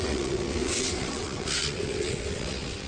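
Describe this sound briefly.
A train running past close by: a steady low rumble of wheels on the rails.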